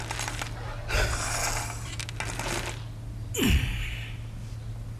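A man breathing hard while exercising, with two loud, hissing exhales about two and a half seconds apart, the second dropping in pitch like a grunt. A low steady hum runs underneath.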